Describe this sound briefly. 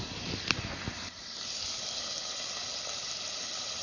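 Beef steak sizzling in salted butter in a hot pan, a steady hiss.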